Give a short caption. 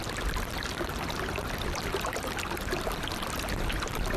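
A steady rush of running water, like a stream, with fine crackling specks through it and no change in level.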